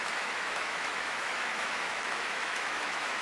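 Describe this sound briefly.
Large concert audience applauding.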